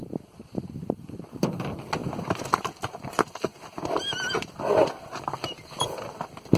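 Two horses sparring: a short, shrill, wavering squeal about halfway through, followed by a lower cry, over repeated hoof stamps and knocks on stony ground, with one loud thud near the end.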